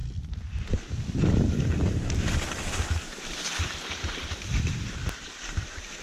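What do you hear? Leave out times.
Skis hissing and scraping over chopped-up snow through a run of turns, with wind rumbling on the camera's microphone.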